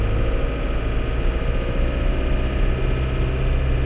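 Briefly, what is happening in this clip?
2.0 turbo diesel engine of a 1993 Iveco Turbo Daily, laden with 800 kg, heard from inside the cab as the truck drives on.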